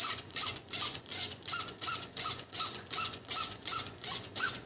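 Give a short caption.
Plastic trigger spray bottle misting water onto potted plants.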